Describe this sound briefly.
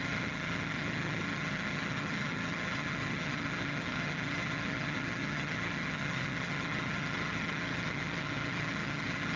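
The small motor of a light vehicle running at one steady speed, with a constant hum over a rushing noise and no change in pitch.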